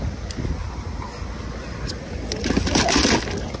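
Rustling and light clattering of gear in a plastic crate as a hand rummages through it, loudest for about a second past the middle, over a low wind rumble on the microphone.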